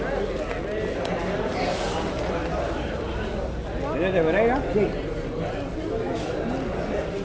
Girón, Santander. Tabacalera
Santader es una zona productora de Tabaco, en las tabacaleras se negocian las distintas clases de hojas, si son para el exterior o para el relleno. El audio es el ambiente de negocios boca a boca.
Santander Dept, Colombia, 7 February 2010